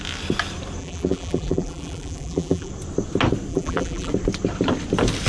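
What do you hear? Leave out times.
Repeated knocks and slaps of a large bull redfish being handled on a boat deck, over a steady low hum.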